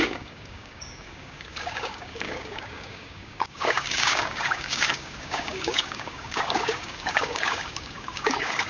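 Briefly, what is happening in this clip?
Stream water splashing and sloshing as river snails are swished about in a metal pan in shallow running water, with irregular splashes throughout.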